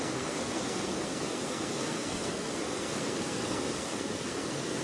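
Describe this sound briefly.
Water rushing steadily over a weir on the Danube, a continuous rushing noise.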